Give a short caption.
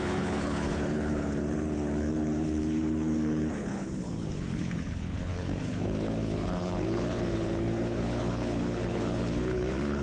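Honda CRF230's air-cooled single-cylinder four-stroke engine at race pace, revving up and down through throttle changes and gear shifts, with wind noise.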